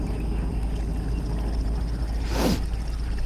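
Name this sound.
fishing cast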